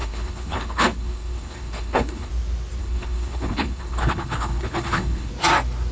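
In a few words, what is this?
workshop handling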